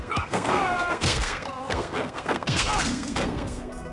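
Martial-arts film fight soundtrack: a rapid run of hit and thud effects mixed with short shouted cries.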